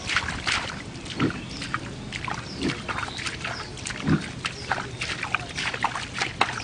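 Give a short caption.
A hand splashing and squelching through shallow muddy water, a rapid run of small wet slaps and sloshes.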